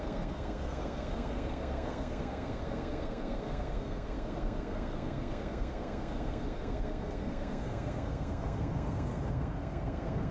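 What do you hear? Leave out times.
Cabin noise inside a guided bus running along a concrete guideway: a steady rumble of engine and tyres on the track.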